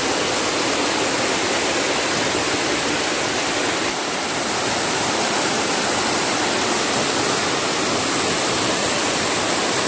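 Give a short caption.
Steady rush of falling water from a waterfall, an even, unbroken wash of noise.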